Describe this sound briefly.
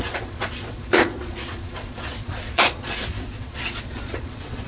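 Plastic tub ring on a 2003 Maytag Performa top-load washer being clipped down onto the outer tub.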